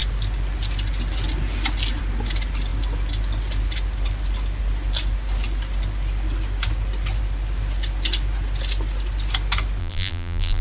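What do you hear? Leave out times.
Fingers picking and tearing at food on an aluminium-foil-covered table, making a quick string of sharp crackles and clicks, with a steady low hum underneath.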